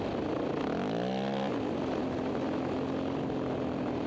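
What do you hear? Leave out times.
Sport quad's single-cylinder engine running hard on sand dunes, its note climbing and dropping as the throttle is worked, with several quick swoops up and down through the ride.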